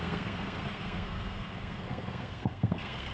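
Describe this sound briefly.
Ford F-250 pickup truck plowing snow.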